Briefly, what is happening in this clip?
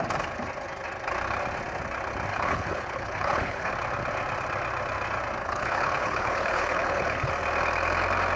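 Diesel engine of a front-loader tractor under load as it climbs a steep dirt slope, its sound swelling and easing in stretches.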